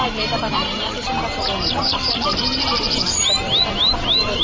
Binaural park sound simulation. The polyphonic sound was created from a set of monaural sounds.